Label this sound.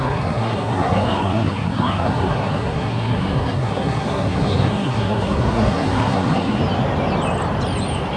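ambience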